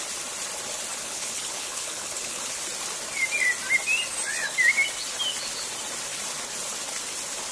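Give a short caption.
Waterfall rushing steadily.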